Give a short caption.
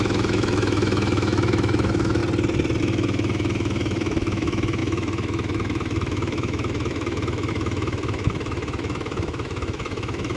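Tractor engine running steadily at low revs.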